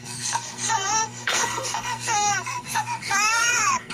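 A newborn baby crying in a series of wails, each rising then falling in pitch, the longest near the end.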